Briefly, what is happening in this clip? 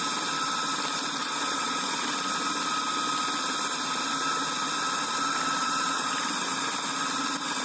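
Electric food chopper's motor running continuously, grinding a chicken meat mixture into paste.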